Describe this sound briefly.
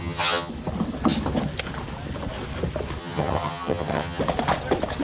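Horse hooves clopping irregularly on a street.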